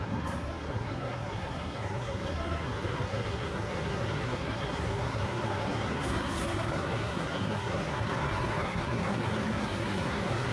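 Diesel engine of a Scania flatbed crane lorry running as it drives slowly up and past, growing steadily louder as it nears. A short hiss of air brakes comes about six and a half seconds in as it pulls up.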